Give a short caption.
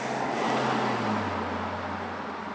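Mercedes-Benz CLS driving past at speed.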